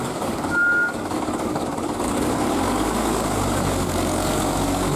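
Loaded dump truck's engine running at low speed as the truck creeps forward, its low note growing heavier about three seconds in. A short high squeal about a second in.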